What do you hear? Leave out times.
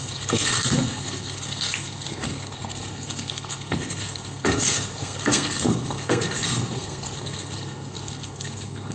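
Wooden spoon stirring a thick, creamy chicken and vegetable filling in a stainless steel pot.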